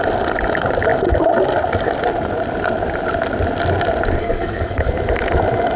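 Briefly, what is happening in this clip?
Water heard through an underwater camera: muffled gurgling and bubbling, with a steady hum underneath and irregular knocks and thumps.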